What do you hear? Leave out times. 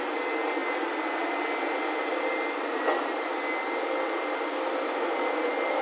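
Heavy diesel earthmoving machinery running steadily: a Volvo crawler excavator working beside idling Tata tipper trucks, with a faint engine drone and no deep rumble.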